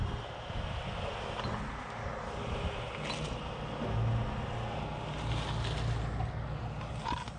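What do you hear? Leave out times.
Heavy tow truck's diesel engine running steadily at idle, a low pulsing drone. Over it come close rustling and crunching through snowy brush, and a few sharp clicks and clinks as recovery rigging is handled.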